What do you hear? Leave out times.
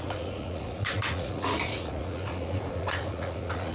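Plastic snap-fit clips of an Intex 11000 mAh power bank's casing clicking as a plastic card is worked along the seam to pry the shell apart: about five short, sharp clicks over a low steady hum.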